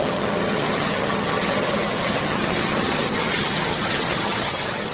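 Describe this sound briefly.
An engine running steadily with a low hum.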